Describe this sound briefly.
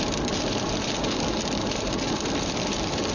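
Loud, steady wind and road noise inside a car moving at highway speed through a storm, with rain spattering on the windshield as many small irregular ticks.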